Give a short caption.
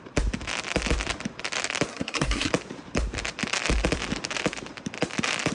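A 293-shot consumer firework cake firing in rapid succession: a continuous stream of sharp launch and burst bangs.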